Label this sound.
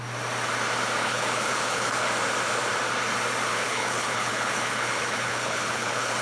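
vacuum cleaner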